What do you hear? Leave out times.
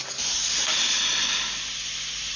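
Airbrush spraying paint: a steady hiss of compressed air, with a few short breaks where the trigger is let off.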